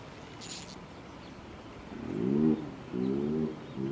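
A man's low, wordless grunts or groans, three in a row starting about two seconds in, from the strain of fighting a large fish on a bent rod. Just before them there is one short high click.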